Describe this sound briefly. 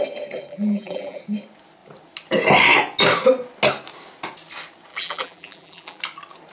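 Cutlery clinking and scraping on a plate in irregular clicks, with several louder bursts of noise in between.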